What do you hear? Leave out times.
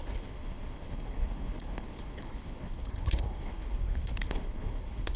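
Baitcasting reel clicking in a few short runs as the rod is handled.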